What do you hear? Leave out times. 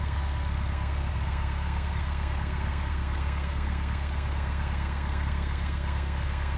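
Cessna 150's four-cylinder engine and propeller running at low taxi power, a steady, even drone. The engine has a fouled spark plug.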